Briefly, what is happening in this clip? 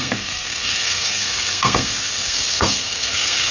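Diced chicken breast sizzling in a frying pan.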